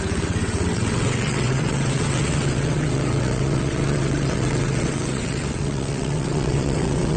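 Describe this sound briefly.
Engine of the motor vehicle carrying the camera, running steadily as it travels, with a hiss of tyres and wind over the wet road.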